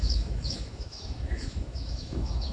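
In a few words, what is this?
bird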